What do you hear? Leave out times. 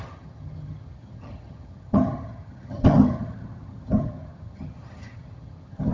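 Five irregular dull knocks with a short metallic ring: a 20-inch alloy wheel being hung and shifted onto the hub studs of a Honda Civic Type R.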